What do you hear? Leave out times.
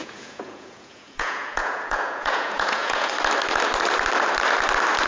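Audience applauding.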